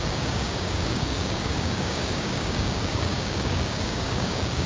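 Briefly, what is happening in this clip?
Steady, even hiss like static, spread evenly from low to high, with no distinct sounds standing out.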